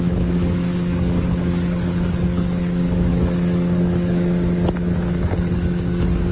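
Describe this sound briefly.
A small boat's outboard motor running steadily at speed, a steady drone with wind and rushing water on the microphone.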